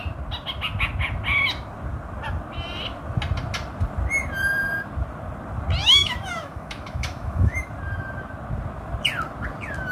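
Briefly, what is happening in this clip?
Ringneck parrot calling: a string of short calls and chatter, some sweeping up or down in pitch, with sharp clicks in between, over a steady low rumble.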